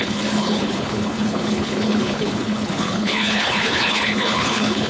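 Chopped onions and peppers sizzling as they brown in a black pot, stirred with a long metal spoon. The sizzle swells louder for about a second just past halfway, over a steady low hum.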